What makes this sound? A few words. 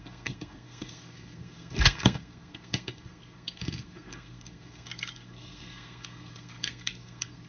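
LEGO bricks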